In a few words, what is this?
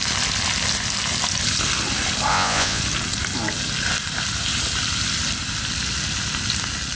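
frying food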